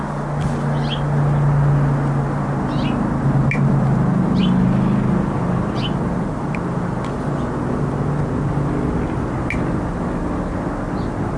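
Small birds chirping briefly now and then over a low, steady hum. Two sharp clicks, about three and a half and nine and a half seconds in, come from the Klein K12065CR wire strippers cutting 20-gauge stranded wire.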